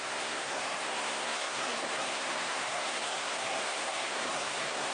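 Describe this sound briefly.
Shallow rocky forest stream running over stones.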